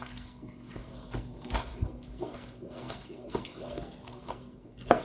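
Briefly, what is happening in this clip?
Wooden spoon stirring cooked pasta in a stainless steel pot: irregular wet, squelching clicks and knocks of the spoon and pasta against the pot.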